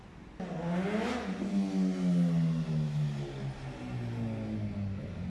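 Minibus engine driving past close by. The sound starts abruptly about half a second in; the engine note climbs briefly, then falls steadily over several seconds as the vehicle goes by.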